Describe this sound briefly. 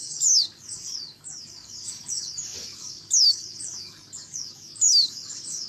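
White-eyes twittering densely and without pause, a flock sound.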